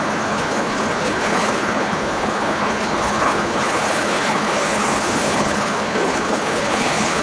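Louder jet noise cuts off abruptly about a quarter of half a second in and gives way to a steady, even rushing noise of distant jet airliner engines.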